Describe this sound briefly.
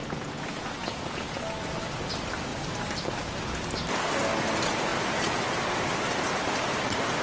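Steady rain falling, an even hiss with scattered drip ticks.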